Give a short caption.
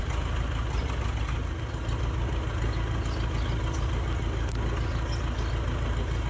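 Truck engine idling steadily.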